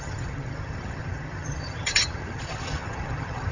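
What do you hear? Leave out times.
Candle-set parts being handled.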